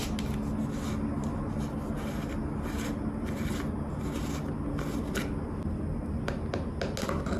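Hands twisting a plastic screw-top lid off a small jar in a run of short turns, each a brief scraping rub, then a few sharp clicks near the end as the lid comes free.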